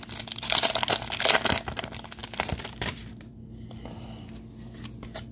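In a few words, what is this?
card pack wrapper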